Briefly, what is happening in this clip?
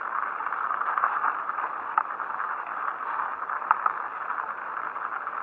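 Mountain bike riding over a rough, snow-patched forest trail: a steady hiss of tyres on the ground, broken by a few sharp clicks and rattles from the bike going over bumps.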